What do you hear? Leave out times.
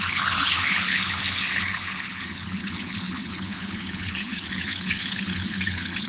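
A whole sea bream frying in hot oil in a pan: a steady sizzle with small crackles and pops.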